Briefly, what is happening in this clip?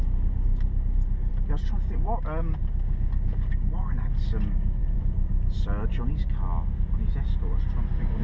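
Ford Sierra Sapphire RS Cosworth's turbocharged 2.0-litre four-cylinder engine heard from inside the cabin while driving. The revs fall and rise several times over steady road noise.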